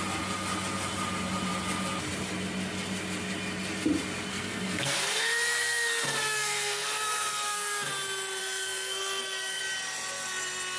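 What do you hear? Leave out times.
Electric router cutting a slot along the edge of a wooden board.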